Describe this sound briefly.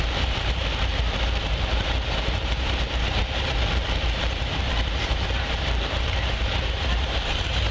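Steady outdoor fairground background noise: a constant low rumble with an even hiss over it, and no distinct events.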